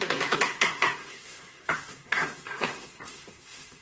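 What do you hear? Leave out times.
Hands teasing and spreading loose crin stuffing fibre over the burlap of an upholstered sofa seat.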